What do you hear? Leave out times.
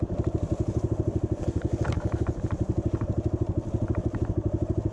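Dirt bike engine running steadily as the bike rides along a rough grassy trail, with a few short knocks and rattles from the bumps.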